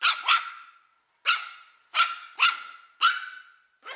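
Male F1B toy/micro mini goldendoodle puppy barking: a run of seven short, high-pitched barks.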